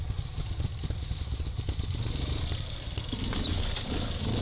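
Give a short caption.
Steady low wind rumble on the microphone over trials motorcycle engines running on the practice ground.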